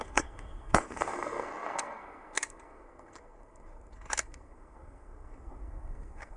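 Several pistol shots at irregular intervals, the loudest about half a second in.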